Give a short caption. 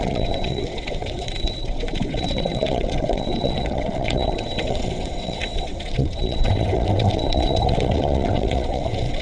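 Scuba diver breathing through a regulator underwater.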